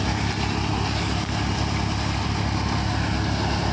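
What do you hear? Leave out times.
Tractor-powered threshing machine running steadily while threshing a crop, with the tractor engine's steady hum beneath it.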